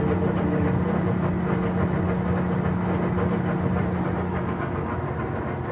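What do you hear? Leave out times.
Standard Modern 2040 engine lathe running with its 20 hp three-phase motor, a steady gear hum with the power table feed engaged.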